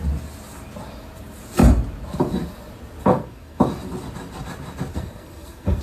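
Rim of a small glass jar pressed down through apple slices onto a wooden chopping board: about five sharp knocks of glass on wood with some faint rubbing, the loudest about one and a half seconds in.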